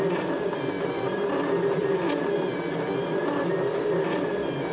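DreamMaker OverLord Pro Plus delta 3D printer running a print: stepper motors whining in short tones that keep shifting in pitch, over a steady whir.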